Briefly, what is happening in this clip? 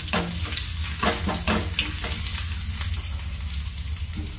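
Crushed garlic and curry leaves sizzling in hot oil in a small nonstick pan, with a slotted metal spatula stirring and clicking against the pan now and then.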